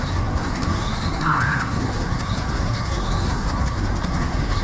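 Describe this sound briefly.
Birds calling outdoors over a steady low hum.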